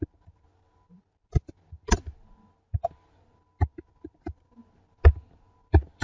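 Computer keyboard keystrokes as a short terminal command is typed: irregular single key clicks, sometimes in quick pairs, some louder than others.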